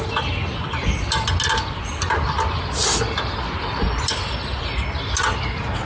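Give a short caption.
Hand tools working a tight bolt on a Farmall A tractor's radiator fan shroud: irregular metal clicks and clinks, scattered through the whole stretch.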